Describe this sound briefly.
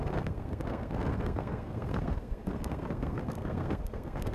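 Loud wind buffeting the microphone held out of a moving passenger train. Underneath is the rumble of the coaches running on the rails, with scattered clicks.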